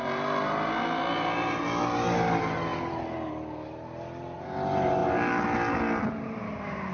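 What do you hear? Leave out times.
Audi V8 engine in a BMW E30 drift car, revved hard and let off again and again, its pitch rising and falling in quick swings, with tyres squealing as the car slides.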